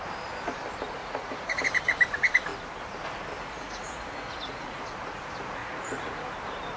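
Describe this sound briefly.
Wild birds calling and chirping over steady background noise.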